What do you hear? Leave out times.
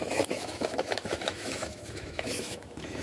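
Indistinct voices mixed with irregular clicks and knocks from handling close to the microphone.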